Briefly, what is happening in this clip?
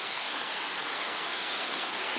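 Steady rushing hiss of Bambarakanda Falls, a tall waterfall plunging down a cliff into a rock pool.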